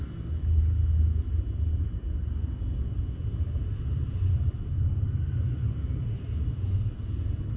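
Low, uneven outdoor rumble, with no shot fired.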